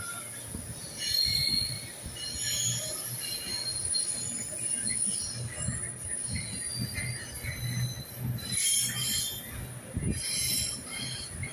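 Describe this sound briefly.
Intermodal container freight train running through, its wagon wheels squealing: high squeals at several shifting pitches come and go over a steady low rumble of wheels on rail.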